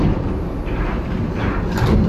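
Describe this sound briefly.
Metal clamping frames of a Richpeace quilting machine's loading table sliding along their rails and knocking into place: a handful of clunks.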